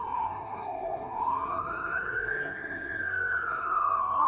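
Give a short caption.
Emergency vehicle siren in a slow wail.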